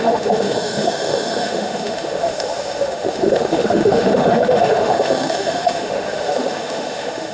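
Scuba divers' exhaled air bubbling out of their regulators underwater: a bubbling surge at the start and another about three seconds in, with quieter bubbling between.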